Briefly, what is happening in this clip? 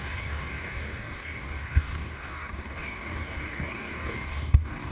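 Dirt bike engine, heard from on board, revving up and falling back again and again as the rider throttles on and off around the motocross track. Occasional sharp knocks come through as the bike crosses bumps.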